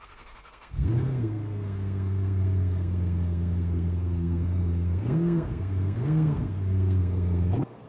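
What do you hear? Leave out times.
A loud thump.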